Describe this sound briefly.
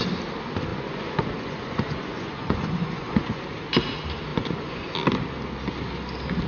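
Background noise of a large hall, with scattered knocks and clicks.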